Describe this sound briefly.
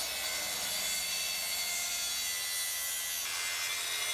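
Makita plunge-cut circular saw running along its guide rail, cutting through a wooden board.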